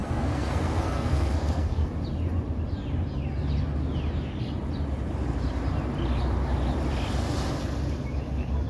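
Wind buffeting a phone microphone as a steady low rumble, with small birds chirping in quick runs of short falling notes in the middle and again near the end.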